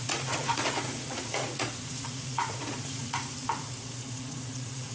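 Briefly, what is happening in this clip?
Onions, peppers and spices frying in mustard oil in a metal frying pan.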